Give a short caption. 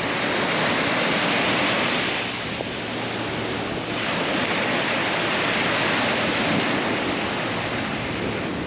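Surf washing in.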